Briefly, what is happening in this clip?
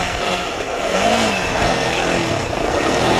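Honda ATV engine running as the quad is ridden through mud.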